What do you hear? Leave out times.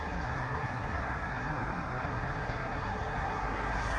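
Steady vehicle and engine noise.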